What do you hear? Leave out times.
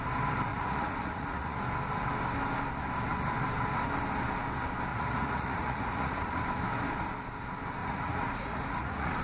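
Cabin of an Orion VII CNG city bus under way: the engine and drivetrain run steadily under road noise and interior rattles.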